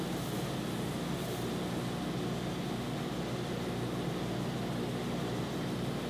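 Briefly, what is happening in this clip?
Oliver 6310 oscillating edge sander running with a steady hum from its motor and 6-inch by 108-inch belt.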